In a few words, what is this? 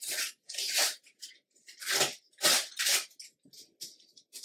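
paper tearing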